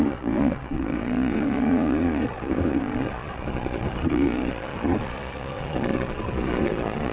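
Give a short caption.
KTM 250 XC-W two-stroke dirt bike engine revving in short bursts as the throttle is opened and chopped again and again, typical of crawling through a rock garden at low speed.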